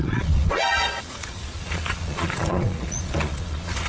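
A short pitched tone sweeps quickly upward about half a second in and stops near the one-second mark, followed by a few faint scuffs.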